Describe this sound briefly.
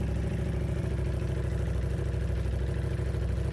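Ducati Panigale V4's 90-degree V4 engine idling steadily through an FM Project aftermarket exhaust.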